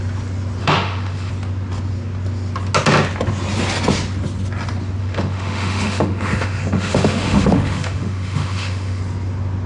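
Hands handling the plastic housing of a Honda EU3000i generator on a workbench: a few sharp knocks and clicks as it is turned and its parts touched, over a steady low hum.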